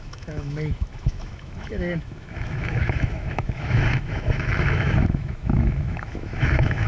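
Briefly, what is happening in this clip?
Hooked trout being played to the bank, splashing at the surface in irregular bursts, with wind rumbling on the microphone.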